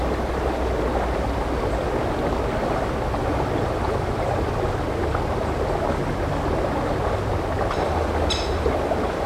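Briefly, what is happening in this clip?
Rocky mountain stream flowing steadily.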